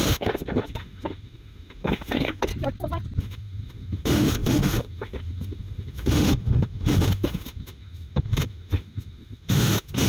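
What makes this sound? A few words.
drill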